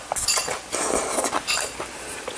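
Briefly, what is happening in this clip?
Close-up mukbang chewing: a person crunching crisp raw vegetables and goby sashimi in cold doenjang broth, with many small wet clicks.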